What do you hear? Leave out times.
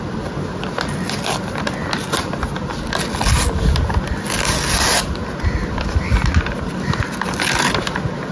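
Kraft-paper envelope being handled and torn open by hand: crinkling and crackling paper with a few longer tearing rips.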